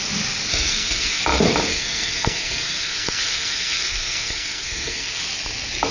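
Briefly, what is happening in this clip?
Mashed boiled potatoes being stirred into spiced mint-coriander masala in a hot nonstick pan with a silicone spatula: a steady sizzle of the frying masala, with a few short knocks of the spatula against the pan.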